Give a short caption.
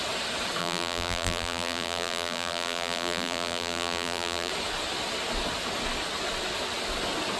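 Pieces of pork shoulder frying in hot lard in a copper pot for carnitas: a steady sizzle.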